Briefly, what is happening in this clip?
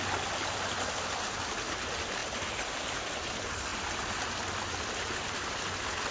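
Lake outflow water rushing steadily through a corrugated drain pipe and gushing out of its mouth over rocks. The pipe is flowing freely now that a beaver dam clogging it has been dug out.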